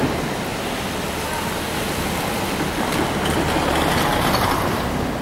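Steady rushing hiss of a rain-soaked city street, swelling somewhat about three and a half to four and a half seconds in, with one sharp knock just after the start.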